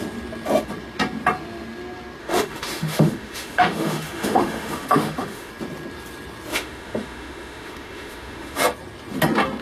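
Wooden frame stock and marking tools handled on a workbench while lines are carried across the pieces: scattered sharp knocks and clicks of wood, with light rubbing and scraping between them.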